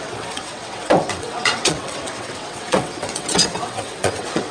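Knife chopping and cracking cooked red king crab shell on a cutting board: a string of sharp, irregular knocks and cracks, the loudest about a second in and again near three seconds, over a steady background hum.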